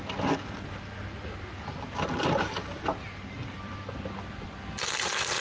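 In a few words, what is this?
frying fish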